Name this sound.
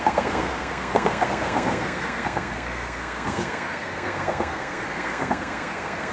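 road traffic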